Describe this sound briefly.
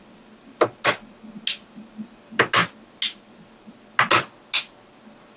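Small neodymium magnet balls clicking and snapping together as sheets of them are handled and pressed into place. The clicks come sharp and irregular.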